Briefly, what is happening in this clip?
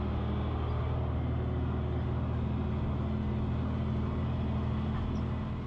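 John Deere 4020 tractor's six-cylinder engine running steadily under load, heard from inside the cab while it tows a chain harrow over the field.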